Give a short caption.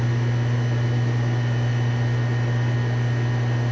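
A steady low hum with a faint hiss underneath, unchanging throughout, from a running motor or electrical appliance in the room.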